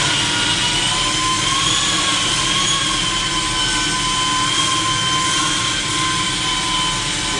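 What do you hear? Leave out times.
A small radio-controlled helicopter in flight: a steady high whine from its motor and spinning rotors. The pitch rises and dips slightly now and then as the throttle and rotor speed change.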